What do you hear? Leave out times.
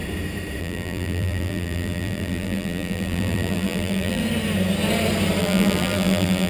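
Quadcopter's four NTM 28-26 1200 kv brushless motors and propellers humming steadily in flight, the pitch wavering slightly as the throttle changes.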